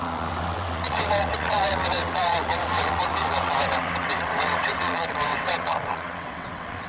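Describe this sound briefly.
Distant Dassault Falcon 50 trijet, its turbofan engines a steady rush as it flies a touch-and-go circuit.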